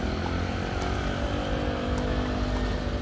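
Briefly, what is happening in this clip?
Keikyu electric train's traction motors whining over a low, steady rumble.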